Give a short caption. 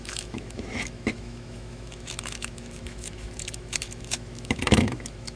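Mystery toy packaging being handled and pulled at, crinkling and crackling in short irregular bursts.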